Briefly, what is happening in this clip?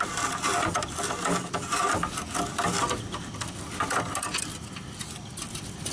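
Fast, dense clicking and grating of metal on metal as Knipex Cobra pliers turn a badly rusted, nearly eaten-away tie rod end nut off its threads.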